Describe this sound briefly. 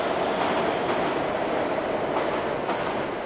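London Overground Class 378 electric train running into the platform.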